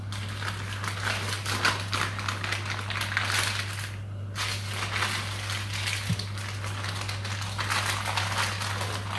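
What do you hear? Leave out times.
Baking parchment rustling and crinkling in irregular bursts as it is slowly peeled off a baked pistachio sponge sheet. A steady low hum runs underneath.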